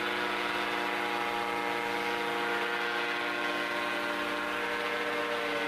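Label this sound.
paramotor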